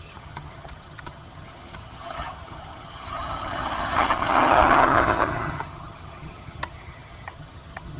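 Electric RC 4x4 truck with a 3500kv brushless motor running on asphalt: the motor whine and tyre noise swell to a peak about four and a half seconds in, then fade. Scattered light clicks are heard throughout.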